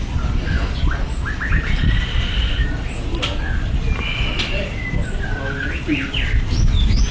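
Many caged songbirds chirping and whistling over one another, with short rising and falling calls throughout.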